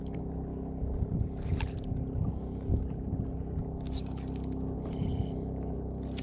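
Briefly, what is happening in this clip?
Boat sitting on choppy, wind-ruffled water: a steady low hum under uneven wind buffeting on the microphone, with scattered small clicks and splashes.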